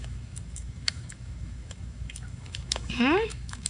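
Fingernail clippers snipping a pacifier's nipple away, a string of sharp irregular clicks. A short rising voice sound breaks in about three seconds in.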